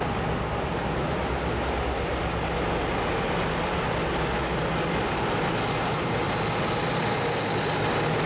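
DB Schenker Class 60 diesel locomotive passing at close range, its engine running loud and steady with a low hum and a thin high whine on top. The sound starts suddenly just after the start and cuts off abruptly near the end.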